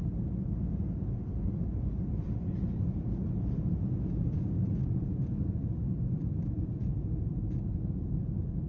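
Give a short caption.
Cabin noise of an Airbus A320 on its takeoff roll and lift-off: a loud, steady low rumble from the engines at takeoff power and the wheels on the runway, with faint small clicks and rattles over it.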